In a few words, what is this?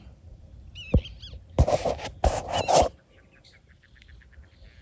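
bird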